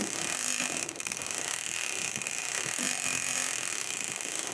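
Multiplier sea-fishing reel ratcheting with a rapid, even run of clicks during the fight with a hooked fish, starting about a second in and stopping just before the end, over a steady hiss of wind and water.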